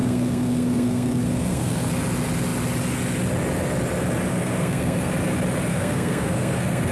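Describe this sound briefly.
Pitts S-2B aerobatic biplane's piston engine and propeller droning loudly in flight, heard from the open cockpit with heavy rushing air mixed in. The tone shifts a few times.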